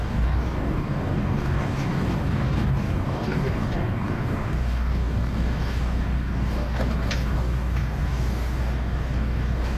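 Steady low hum of a whale-watching boat's engine, with wind noise on the microphone. The deepest part of the hum fades about a second in and comes back strongly a little before the middle.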